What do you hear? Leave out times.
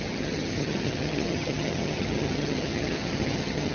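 Floodwater of a swollen brook rushing and gushing down a stone channel: a steady, even rush of water.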